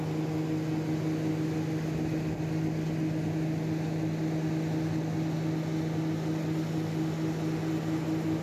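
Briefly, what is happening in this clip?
New Holland 9090X olive harvester running under load: a loud, steady engine drone with a low hum.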